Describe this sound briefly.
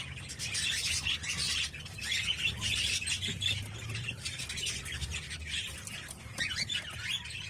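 16-year-old male budgerigar warbling and chattering almost without pause, a dense run of quick high chirps mixed with squawky notes.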